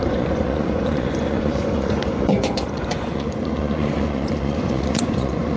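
Small fishing boat with a gill net being hauled in: a steady low rumble with light scattered clicks, and one sharp, loud knock about two and a half seconds in.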